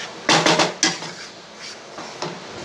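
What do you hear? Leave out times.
Spatula knocking and scraping against a non-stick frying pan while stirring fried vegetables and egg.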